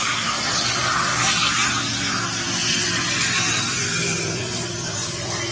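Steady drone of a distant engine, a low even hum over a background hiss.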